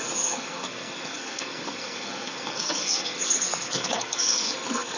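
Computer keyboard being typed on: a few scattered keystrokes, then a quick cluster of key clicks about four seconds in.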